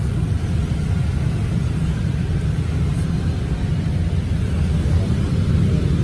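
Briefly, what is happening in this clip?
Jet airliner cabin noise in flight.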